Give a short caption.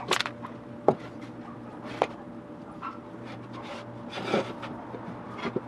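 Irregular light knocks and clicks, as of plywood pieces being handled and fitted for a glue-up, over a steady low hum.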